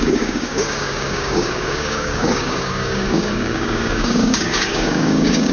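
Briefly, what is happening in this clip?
Small two-stroke moped engine under way, its pitch repeatedly rising and falling as the throttle is opened and closed, over steady rushing noise.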